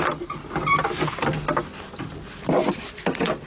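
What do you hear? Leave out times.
Plastic fuel pump module knocking and scraping against the fuel tank opening as gloved hands work it down into the tank: scattered light knocks and rubbing.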